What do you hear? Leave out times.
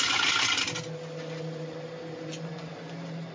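Turning tool cutting the rim of a large, very hard Scottish elm platter spinning on a wood lathe: a steady, harsh scraping hiss as shavings come off.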